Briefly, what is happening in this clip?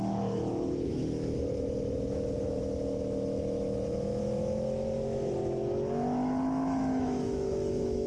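2016 Aprilia Tuono 1100 Factory's V4 engine running under changing throttle.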